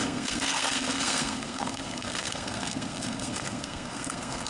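A sharp click about half a second in and a brief crackling rustle, then scattered faint ticks over a faint steady hum.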